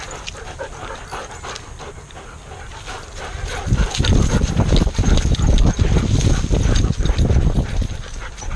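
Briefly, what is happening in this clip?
A dog running on a dirt trail, heard from a camera strapped to its back: irregular thudding paw steps and jolts of the rig, with panting.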